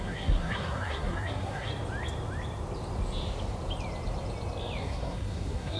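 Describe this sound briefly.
Wild birds calling in the early-morning woods.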